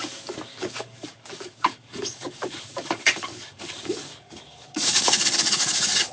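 A paper towel wiping a glass tabletop, rubbing with short squeaks as it drags on the glass. About five seconds in, a louder rasping of a sponge scrubbing the painted wooden shelf below, lasting about a second.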